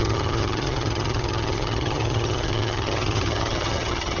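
Minibike's small engine running steadily as it is ridden along, its note easing a little about four seconds in.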